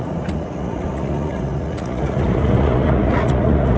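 Boat engine running steadily, with a few faint clicks over it.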